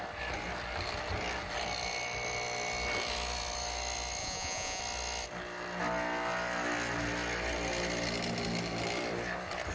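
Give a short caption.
Hollow-chisel mortising machine running, its square chisel and auger bit plunging into an oak armrest to cut half-inch square mortises.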